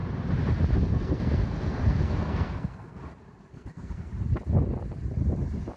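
Heavy surf breaking and washing up the beach, with strong wind buffeting the microphone. The broad hiss of the surf eases about three seconds in, leaving mostly uneven, gusty wind rumble.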